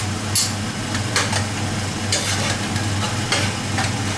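A utensil stirring and scraping around a large aluminium sauté pan in repeated short strokes, with a tomato and tuna sauce sizzling in it over a steady low hum.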